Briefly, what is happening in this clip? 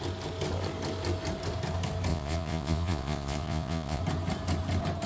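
CNY portable embroidery machine, covers off, stitching a test design: a rapid, even clatter of needle strokes over the steady hum of its motor. It is running after a broken timing belt and a badly worn bobbin case were replaced.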